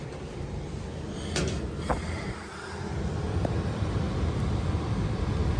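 Rheem furnace blower running, with air rushing out of the opened evaporator coil cabinet: a steady low rumble with gusty wind noise on the microphone. Two short clicks sound about one and a half and two seconds in.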